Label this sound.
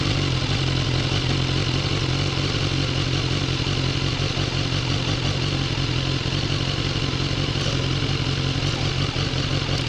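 motorcycle engine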